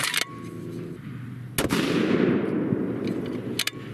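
A custom 7mm PRC bolt-action rifle with a three-port muzzle brake fires one shot about two seconds in, its report followed by a long echo dying away. Near the end come a couple of sharp clicks as the bolt is worked, lifting without sticking, so there is no sign of excess pressure from this load.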